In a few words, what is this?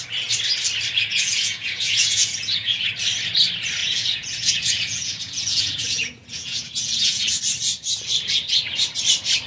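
birds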